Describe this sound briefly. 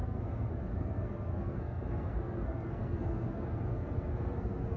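Toyota Tacoma's 3.5-litre V6 accelerating at highway speed, heard from inside the cab over steady road and wind noise. The engine itself stays fairly quiet while the exhaust note comes up.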